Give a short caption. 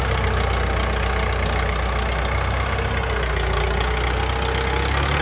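Massey Ferguson 265 tractor's three-cylinder diesel engine running hard under load, hitched to a heavily loaded trolley, its pitch wavering as the revs rise and fall.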